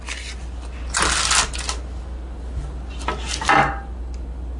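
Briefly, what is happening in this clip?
Kitchen handling sounds from a metal tray, parchment paper and a ceramic plate.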